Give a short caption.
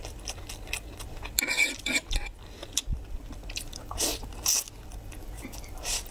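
Close-miked eating sounds: crunching and chewing of whole shell-on shrimp, broccoli and black noodles, made up of many short sharp crunches and clicks, with a fork scraping the metal tray now and then. A steady low hum runs underneath.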